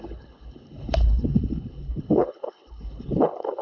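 Wind buffeting the microphone in intermittent low gusts, with faint rustling and a single sharp click about a second in.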